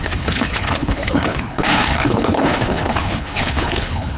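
Vinyl records and cardboard album sleeves being handled and shuffled: rustling with many light clicks and knocks, busiest from about two seconds in.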